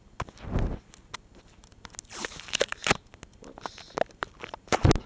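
Knocks and handling noise, then about four and a half seconds in loud, heavily distorted pulses as a Wheelock MT-24-LSM horn strobe starts sounding on its code 3 temporal tone, overloading the microphone.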